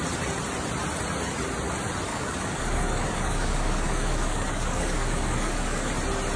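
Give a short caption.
Steady rushing noise of a severe thunderstorm, wind and rain.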